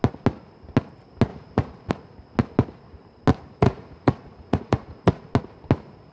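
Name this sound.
fireworks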